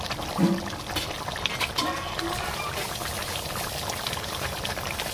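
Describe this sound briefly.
Mutton curry bubbling in a large metal kadai as a metal ladle stirs and lifts the gravy and pours it back, with light scrapes and clinks against the pan.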